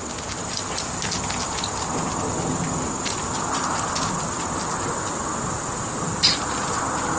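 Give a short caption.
Steady high-pitched chirring of insects in the grass, with faint scattered clicks.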